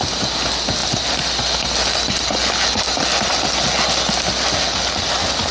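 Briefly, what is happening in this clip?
Hoofbeats of a ridden palomino Paint gelding on arena sand.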